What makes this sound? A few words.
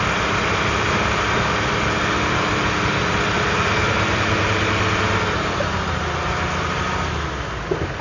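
diesel engine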